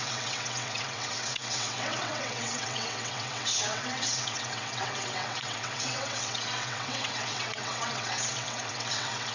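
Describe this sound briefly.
Aquarium filter running: steady trickling, bubbling water over a steady low hum, with a few sharp clicks.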